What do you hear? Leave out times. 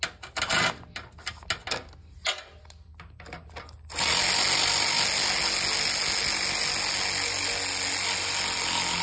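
Tools working on a loose starter mounting bolt on a Harley-Davidson Evo Softail.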